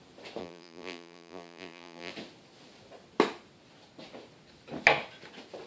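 Rubber bands being handled and shot: light taps and rubbing, with a sharp snap about three seconds in and another about four and a half seconds in.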